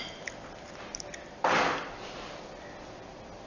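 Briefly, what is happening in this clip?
Chopsticks and a bamboo skewer clicking and clinking as grilled food is pushed off the skewer.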